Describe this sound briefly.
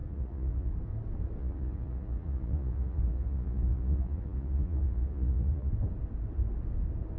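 A car driving at steady speed: continuous low road and tyre rumble, with a faint steady hum.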